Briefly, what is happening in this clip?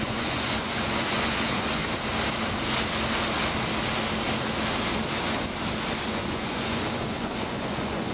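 Motorboat engine running steadily under way, a constant drone, over the rush of the churning wake and water.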